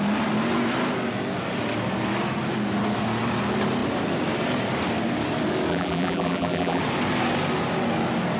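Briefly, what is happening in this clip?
BriSCA F1 stock cars' V8 engines running hard as the cars race round the oval, a continuous loud engine drone that swells and eases a little as cars pass.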